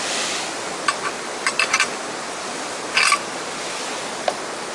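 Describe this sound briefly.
A cooking utensil clicking and tapping against a frying pan of pancake batter on a Trangia alcohol stove. There are a handful of light, separate clicks, some in quick little clusters.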